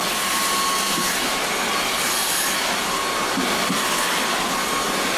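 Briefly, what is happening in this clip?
Stick vacuum cleaner running steadily, a rushing hiss with a thin whine, with a few light knocks as it moves over the floor.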